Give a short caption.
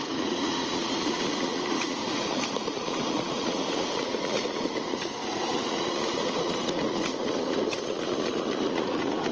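Ride-on live steam model of ET&WNC locomotive #12 running under steam at speed: a rapid, even chuffing from its exhaust that carries on steadily throughout.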